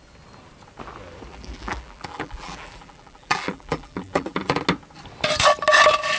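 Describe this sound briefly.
A knife slicing steak on a cutting board, with soft scraping.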